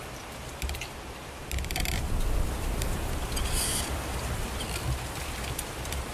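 Outdoor ambience: wind rumbling on the microphone, stronger from about one and a half seconds in, with scattered small clicks and rustles.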